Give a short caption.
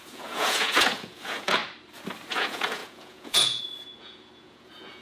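Heavy rolled tent fabric rustling and sliding as it is unrolled and handled on the camper platform, with a few sharp knocks.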